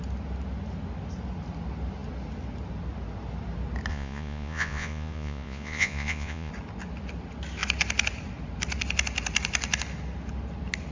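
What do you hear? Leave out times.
Hard plastic toy French fries and their plastic carton clicking and clattering as they are handled, pulled out and slid back in.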